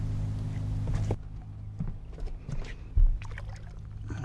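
Scattered light knocks and clatter in a bass boat, with one dull thump about three seconds in, over a steady low hum. These are handling noises as a caught bass is taken to be released.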